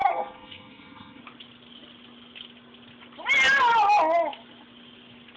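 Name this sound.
cat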